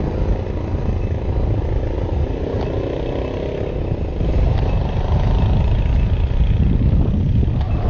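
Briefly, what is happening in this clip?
Wind buffeting the microphone with road rumble while riding a bicycle.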